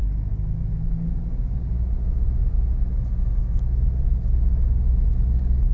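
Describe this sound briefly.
Car driving on a snow-packed road, heard from inside the cabin: a steady low rumble of engine and tyres.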